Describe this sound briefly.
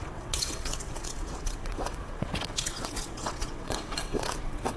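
Close-miked eating: a person biting into and chewing soft, spicy food slices pulled off bamboo skewers, with many irregular wet clicks and smacks of mouth and teeth.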